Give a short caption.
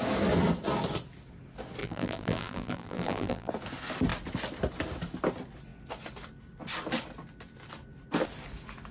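Cardboard boxes and their contents being handled and unpacked: irregular knocks and scrapes of cardboard.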